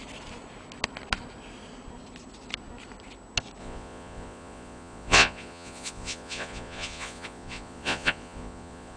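Irregular clicks and rustles of a stitched leather and fabric piece being handled, with one sharper knock about five seconds in.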